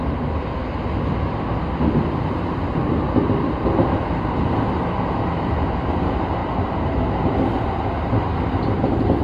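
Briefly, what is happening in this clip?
Electric commuter train running at speed, heard from inside the driver's cab: a steady rumble of wheels on rail, made boomy by the enclosing tunnel.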